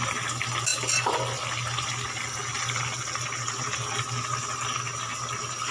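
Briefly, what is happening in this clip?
A pot of squid adobo in its ink simmering in a stainless steel pot.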